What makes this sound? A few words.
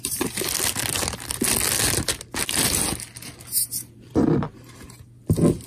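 plastic bag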